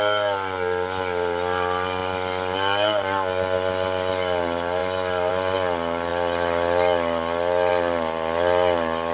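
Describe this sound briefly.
Two-stroke chainsaw running at high revs.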